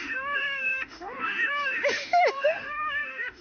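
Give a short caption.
A man crying in a high-pitched, baby-like wail: a string of drawn-out cries, each sliding down in pitch, broken by short catches of breath.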